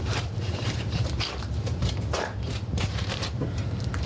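Quick irregular clicks and light knocks, with a steady low hum underneath.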